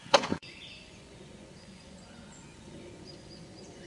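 A single hard knock on the wooden raised-bed frame near the start, like the ones just before it. After it come faint, scattered bird chirps over a low outdoor background.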